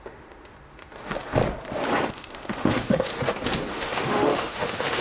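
Cardboard boxes and plastic-wrapped packaging being handled: crackling, scraping and a few thuds, starting about half a second in.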